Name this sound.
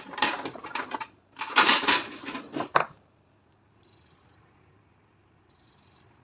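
oven timer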